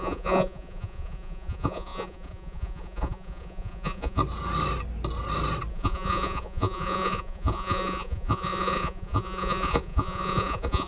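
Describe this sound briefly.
Wet sharpening stone rubbed back and forth along the blade of a hooked rubber-tapping knife, each stroke a gritty scrape.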